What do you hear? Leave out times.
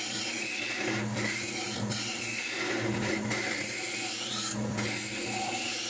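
Turning tool cutting the inside of a spinning green arbutus goblet cup on a wood lathe: a steady scraping rasp over the lathe's hum.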